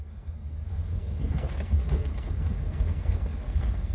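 Low, steady rumble of a car heard from inside its cabin.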